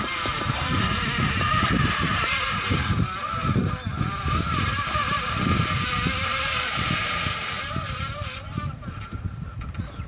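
A motor drives the rescue hoist's winch with a steady whine that wavers in pitch, paying out rope to lower the stretcher. It eases off about eight seconds in, and there are a few low thumps from handling.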